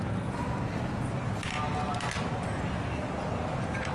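Steady low room noise with a few sharp, brief clicks near the middle, from metal dissection instruments being handled while skinning an alligator.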